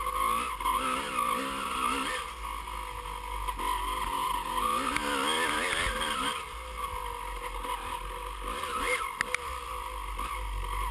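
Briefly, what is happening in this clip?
Off-road dirt bike engine ridden hard, its revs constantly rising and falling with the throttle, with wind rumbling on the helmet-mounted microphone.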